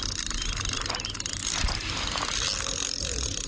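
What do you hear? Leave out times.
Spinning reel ratcheting in runs of fast clicks as the line is handled, over a steady high hiss.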